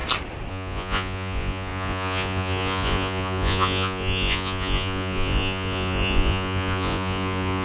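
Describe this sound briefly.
Insects singing in repeated high, rasping pulses over a faint steady high hum.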